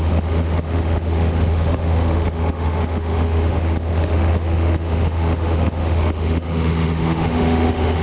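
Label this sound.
airplane engine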